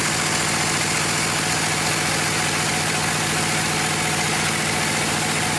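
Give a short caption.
Vertical bandsaw sawmill running: a steady machine drone with a constant hum.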